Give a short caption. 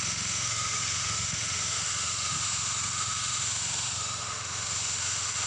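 Small engine of a Samyak FC 600 power cultivator running steadily while weeding, its speed drifting slightly up and down.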